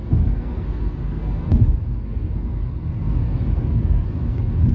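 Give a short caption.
Car on a highway heard from inside: a steady low road and engine rumble.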